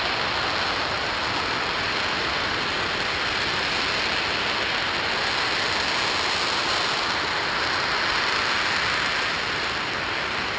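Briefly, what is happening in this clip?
Aerojet Rocketdyne RS-25 liquid-hydrogen/liquid-oxygen rocket engine firing steadily during a ground hot-fire test: a constant loud rushing noise with slight swells in level.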